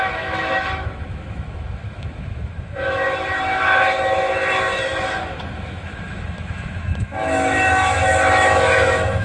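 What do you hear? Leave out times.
A Norfolk Southern diesel freight locomotive's multi-note air horn sounds three blasts for the grade crossing.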